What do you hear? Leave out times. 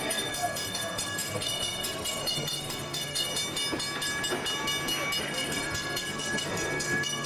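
Passenger train cars rolling slowly along the track, with a steady high-pitched whine over the rumble and clatter of the wheels.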